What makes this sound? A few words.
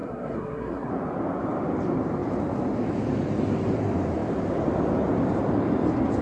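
engine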